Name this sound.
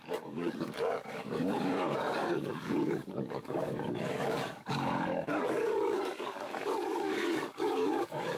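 tiger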